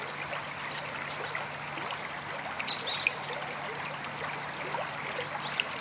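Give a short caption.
Small shallow stream flowing over its bed: a faint, steady rush of water.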